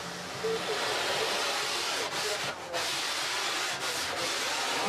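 Sanding of a foam surfboard blank: a loud, steady scratchy hiss with a few brief breaks around the middle and about four seconds in.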